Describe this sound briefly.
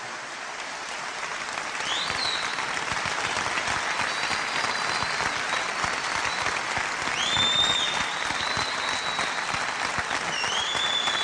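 A concert audience applauding after a sung phrase, with a few high whistles rising over the clapping.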